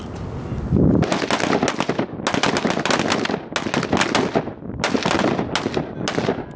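Rifle fire from several Marines shooting service rifles together on a range. Starting about half a second in, many sharp shots come in quick, irregular, overlapping succession, several a second.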